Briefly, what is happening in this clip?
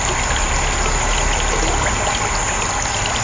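Steady trickling, running water flowing at a culvert.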